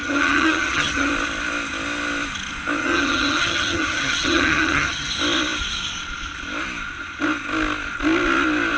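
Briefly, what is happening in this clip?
2016 Honda CRF250R's single-cylinder four-stroke engine revving up and down again and again as the dirt bike is ridden along a trail, with knocks and clatter from the bike over bumps.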